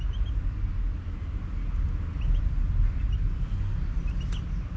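Outdoor ambience of a steady low rumble, with a few faint, short, high-pitched bird chirps scattered through it and a single sharp click about four and a half seconds in.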